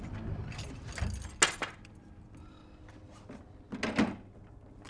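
A key rattling in a brass doorknob lock, with a series of sharp clicks and one loud click of the lock about one and a half seconds in. A duller knock follows about four seconds in.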